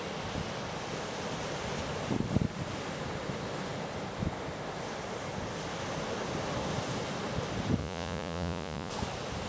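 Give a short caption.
Rough sea surf breaking and washing against a rocky shore, a continuous rush of waves. Wind gusts buffet the microphone.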